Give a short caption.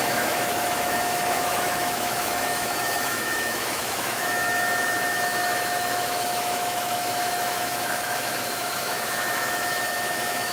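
Steady hum of running electric shop machinery with a constant mid-pitched whine and a fainter higher one.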